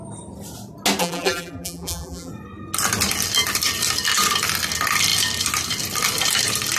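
Plastic spoon stirring milk and ice cubes in a plastic bowl, a busy run of small knocks and sloshing that starts about two and a half seconds in. A short knock-and-rustle comes about half a second in.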